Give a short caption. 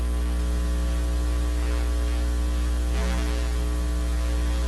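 Steady electrical mains hum with a dense stack of overtones, unchanging throughout, picked up in the chamber's sound feed while the microphones are open and nobody speaks.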